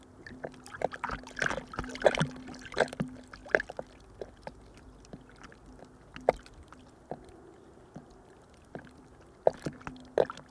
Utena, Lithuania, lakeshore stones
3 channell recording: a pair of small omnis between stones at lakeshore and geophone on the biggest stone